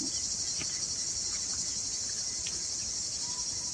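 A steady, high-pitched insect chorus continuing without a break, with a few faint scattered clicks.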